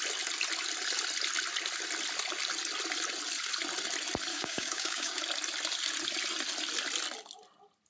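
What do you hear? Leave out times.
Bathroom sink faucet running into the basin, water splashing and swirling down the newly replaced drain, which drains freely.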